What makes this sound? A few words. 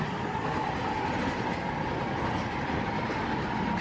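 roller coaster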